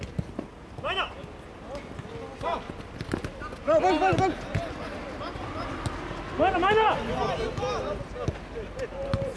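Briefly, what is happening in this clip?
Football players shouting to each other across the pitch.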